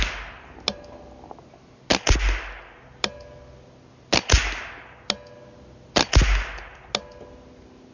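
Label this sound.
rifle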